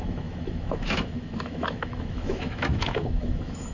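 Clunks and knocks on a fishing boat's deck as someone moves about it, the loudest a thump about three seconds in, over a steady low rumble of wind and water on the hull.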